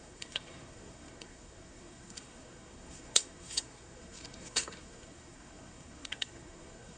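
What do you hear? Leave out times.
Small metal clicks and taps as the sliders and pins of a Ruko Garant Plus high-security lock are taken out of the picked lock.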